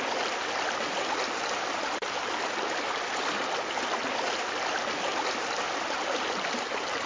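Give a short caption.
Steady rushing of a shallow river running over rock ledges.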